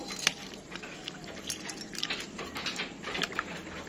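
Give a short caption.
Water sloshing and splashing in a stainless-steel bowl as a hand stirs cut ash gourd pieces soaking in slaked-lime water. The gourd pieces give irregular soft knocks and patters.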